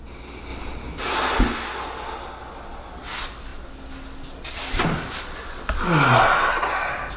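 A man gasping and breathing hard, with a long, loud exhale near the end whose pitch falls. A sharp thump comes about one and a half seconds in.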